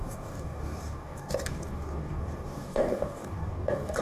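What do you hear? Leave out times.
Fried potato wedges dropped one by one into an empty plastic food-processor bowl, landing as light knocks on the plastic and the metal blade, about nine at irregular intervals.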